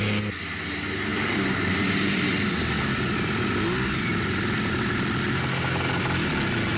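Small engines of children's Kitty Cat-class snowmobiles running in a steady drone. There is a change in the engine note at a cut about half a second in.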